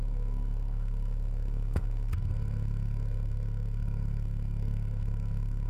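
Steady low bass tone from the repaired Buttkicker BKA1000-4A amplifier's output, played during a bench test while its filter cutoff knob is turned. Two short clicks come about one and a half seconds in.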